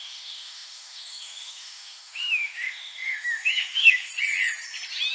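Birds singing in a forest: faint chirps at first, then from about two seconds in a run of quick, twittering, gliding phrases, over a faint steady hiss.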